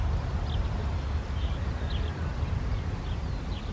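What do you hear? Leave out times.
Low, uneven rumble of wind on the microphone.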